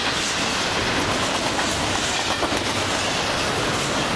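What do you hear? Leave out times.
Double-stack intermodal container well cars of a long CN freight train rolling past at close range. Steel wheels on the rails make a steady, loud, unbroken rolling noise.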